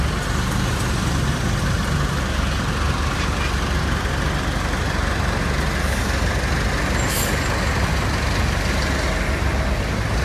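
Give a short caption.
Street traffic: a steady low rumble of passing engines and heavy vehicles, with a few faint ticks.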